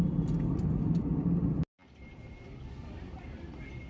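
Steady low drone of an airliner cabin in flight, the noise of jet engines and airflow, which cuts off abruptly just before halfway. It is followed by a much quieter airport-terminal background hum with a faint thin whine.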